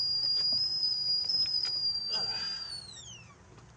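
Stovetop whistling kettle whistling on a gas burner: one steady high note that, about three seconds in, slides down in pitch and dies away as the steam eases.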